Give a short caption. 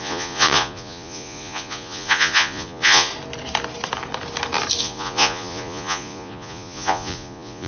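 Hands handling a watch box's cardboard packaging and insert, with a silicone strap, on a wooden table.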